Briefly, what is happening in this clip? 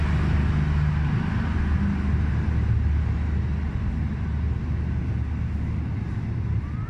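KTM passenger train rolling past a station platform.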